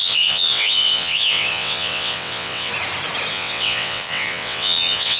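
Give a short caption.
Small wild songbirds chirping and trilling on and off, over a steady background hiss.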